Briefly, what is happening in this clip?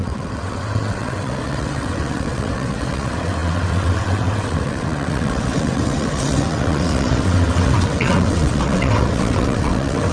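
2016 Volvo A30G articulated dump truck's diesel engine running as the truck drives across gravel, with the sound of its tyres on the stones. The engine note swells and eases several times as it moves.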